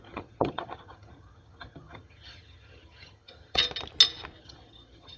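Light handling noises: small clicks and taps as the plastic rear-view camera and its cable are handled against the car's tailgate, with two sharper clicks about three and a half seconds in.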